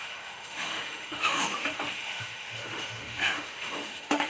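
A spatula stirring potatoes through thick curd gravy in a non-stick kadhai: wet, sloshing stirring in a few swells, with one sharp knock against the pan near the end.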